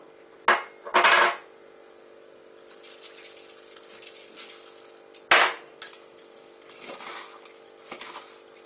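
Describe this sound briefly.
Wooden chopsticks tossing a cabbage and wakame salad in a glass bowl.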